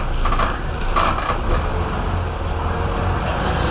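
Mercedes-Benz O 405 N city bus's rear-mounted diesel engine idling with a steady low rumble while the bus stands still. A few short higher sounds come in the first second and a half.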